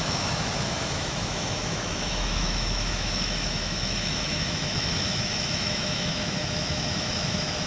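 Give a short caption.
Panavia Tornado GR4 jet engines running at taxi power: a steady jet rumble with a continuous high-pitched whine.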